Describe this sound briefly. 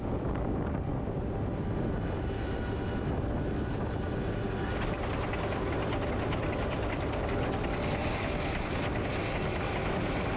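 Kubota combine harvester running steadily as it cuts and threshes adzuki beans: a continuous engine and machinery drone with no breaks.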